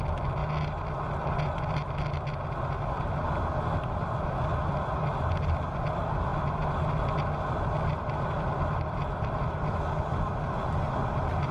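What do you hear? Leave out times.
Wind rushing over a bike-mounted action camera's microphone while a road bike is ridden, mixed with tyre and road noise: a loud, steady rush with most of its weight at the low end and no breaks.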